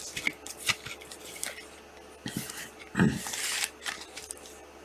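A trading card and a clear plastic card holder being handled: small clicks and light rustling, with a louder knock and scraping hiss a little after three seconds in.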